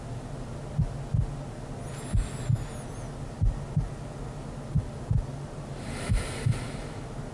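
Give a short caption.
A slow, steady heartbeat.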